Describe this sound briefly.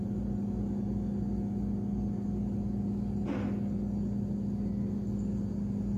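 Steady low machine hum at an even level.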